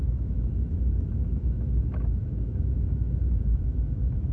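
Steady low rumble of an airliner cabin on approach to landing: engine and airflow noise heard from inside the fuselage.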